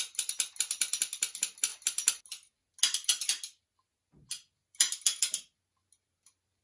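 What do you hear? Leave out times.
Rapid ratchet-like clicking from a small object worked by hand close to the microphone: a long unbroken run of clicks.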